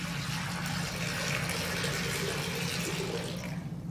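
Water poured from a pitcher into a glass baptismal font bowl, a steady splashing stream that tapers off near the end.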